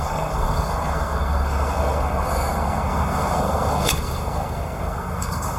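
A single sharp click of an iron striking a golf ball, about three and a half seconds in, against a steady background rumble and hiss.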